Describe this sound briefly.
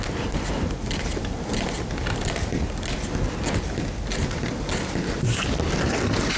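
Fine wire strands being twisted and split apart by hand to form the branches of a model tree armature.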